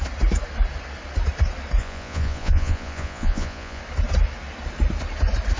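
Typing on a computer keyboard: irregular keystrokes, several a second, heard mostly as dull thuds.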